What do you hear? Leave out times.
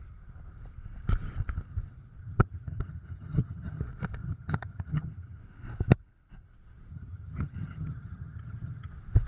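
Wind buffeting the camera microphone as a low rumble, with irregular sharp knocks and clicks from the camera being moved, over small waves washing against a lakeshore rock ledge.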